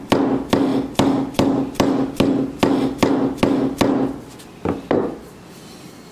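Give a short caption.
Hand-tool work on wood.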